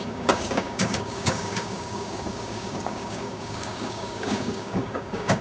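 Irregular sharp clicks and knocks, a dozen or so spread unevenly, from hand work with a hose fitting and parts at a race car's open door, over a faint steady tone.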